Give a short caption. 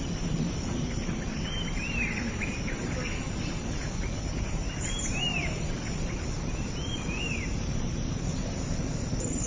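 Outdoor insect chorus: a steady high-pitched drone of crickets.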